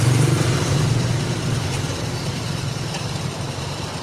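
A motor vehicle passing on the street, its engine hum loudest at the start and fading away over the first couple of seconds, over steady traffic noise.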